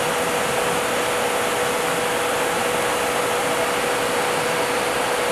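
2 HP variable-speed spindle motor of a Bridgeport EZ-Trak SX vertical milling machine running steadily, a constant hum-like tone over a broad even hiss.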